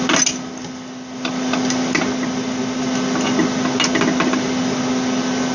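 Light clinks and knocks of a steel fuel rail and its locking clamp being handled and repositioned on a steel welding table, over a steady low electrical hum.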